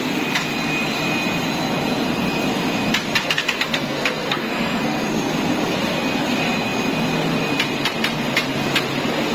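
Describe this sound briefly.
ERW tube mill line running: a steady, loud mechanical clatter from the strip accumulator and forming-roller stands.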